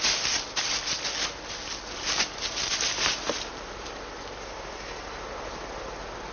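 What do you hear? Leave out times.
Steady high chirring of field insects such as crickets or grasshoppers.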